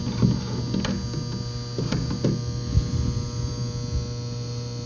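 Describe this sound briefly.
A plastic mounting bracket being handled and screwed onto a plastic electrical outlet box: scattered small clicks, knocks and scrapes over a steady low hum.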